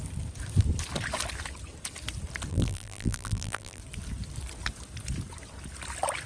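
Bare foot sloshing and squelching through wet mud at the water's edge of a ditch, smoothing the bank flat, with scattered small clicks and crackles.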